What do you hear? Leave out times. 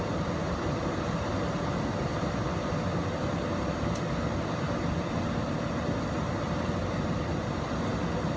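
Steady cabin roar of an Airbus A320-216 airliner in flight, heard over the wing: engine noise from its CFM56 turbofans mixed with rushing airflow, with faint steady tones running through it.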